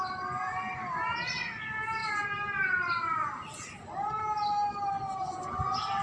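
Cats yowling in a face-off: long drawn-out threat yowls that waver slowly in pitch, with a short break about three and a half seconds in before the next one starts.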